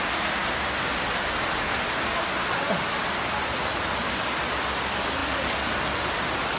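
Torrential rain falling steadily, a dense even hiss, with a brief knock about two and a half seconds in.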